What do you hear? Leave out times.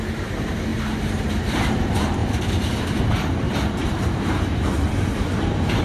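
Class 56 diesel locomotive.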